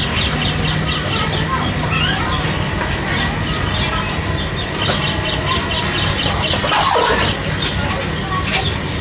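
Chickens clucking, with one short, loud squawk about seven seconds in.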